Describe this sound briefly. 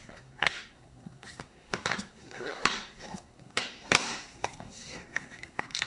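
An otoscope being sanitized by hand: irregular crinkly rustles of a disinfectant wipe and small plastic clicks.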